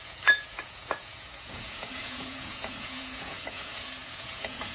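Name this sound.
frying onions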